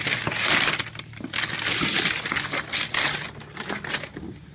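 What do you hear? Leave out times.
A thin plastic carrier bag crinkling and rustling as it is handled and a boxed toy quadcopter is pulled out of it.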